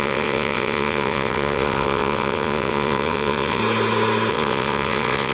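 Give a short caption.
Gas-powered backpack leaf blower running at steady throttle: a constant engine drone over the rush of air from the nozzle.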